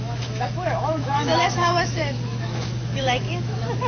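Restaurant din: people talking over one another at the tables, with a loud steady low hum underneath.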